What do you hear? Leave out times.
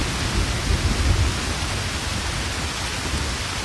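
Steady rain falling.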